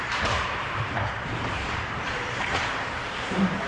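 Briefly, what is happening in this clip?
Ice hockey play: a steady scraping of skates on the ice, broken by a few sharp knocks of sticks and puck.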